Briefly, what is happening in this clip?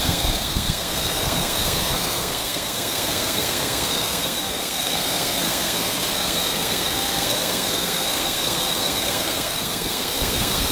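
Steady rushing roar of industrial machinery.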